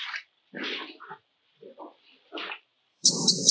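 Macaque vocalising in four short, harsh bursts. Near the end a steady high hiss and a low hum start abruptly.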